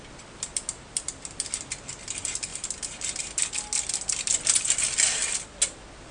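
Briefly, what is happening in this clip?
Knife slicing through a firm, chilled roll crusted with sesame seeds on aluminium foil.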